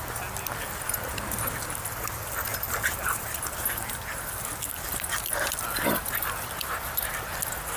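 Several dogs playing and running on grass, heard faintly, with a few sharp clicks between about four and a half and six and a half seconds in.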